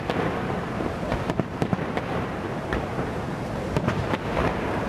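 A fireworks display with aerial shells bursting in a string of bangs and crackling, over a steady rushing roar from the waterfall.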